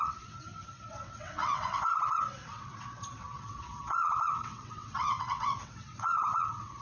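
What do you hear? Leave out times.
Zebra dove (perkutut) cooing.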